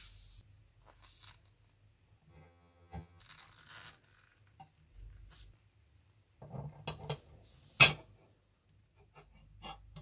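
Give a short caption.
Handling noise from a pair of giant steel scissors with brass handles being assembled on a hard stone bench: scattered small metal clicks and taps with a few brief rustles.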